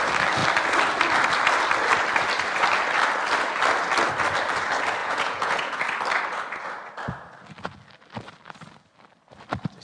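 Audience applauding in an auditorium at the end of a talk. The clapping is dense for about seven seconds, then dies away, leaving a few scattered small knocks.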